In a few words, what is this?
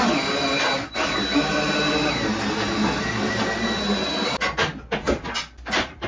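power tool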